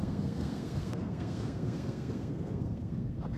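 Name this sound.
wind noise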